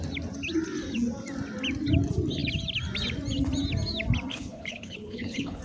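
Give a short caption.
Domestic hens clucking faintly, with many short high chirps throughout, as the hens feed among pigeons.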